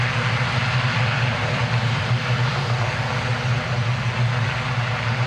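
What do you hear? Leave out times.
Twin Garrett TPE331 turboprop engines of a Fairchild Swearingen Metro 23 with five-blade propellers, running at power while the aircraft stands on the runway before its take-off roll. A steady propeller drone with turbine hiss.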